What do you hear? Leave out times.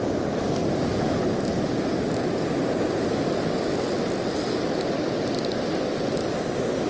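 Small ocean waves washing in and out over the shallows, with wind buffeting the microphone.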